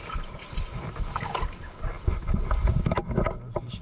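Wind rumbling on the microphone over sloshing shallow water. From about a second in there is a run of sharp splashes and clicks, loudest near three seconds, as a hooked emperor fish is landed at the surface.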